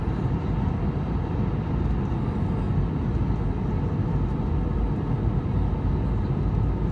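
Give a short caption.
Airbus A319 cabin noise heard from a window seat over the wing in flight: steady engine and airflow noise, strongest in the low range, with no change in level.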